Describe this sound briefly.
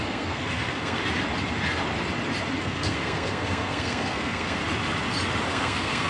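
Freight train's boxcars rolling past, wheels clattering over the rail joints.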